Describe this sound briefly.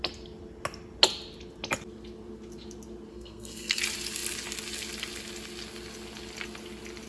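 A few sharp clicks.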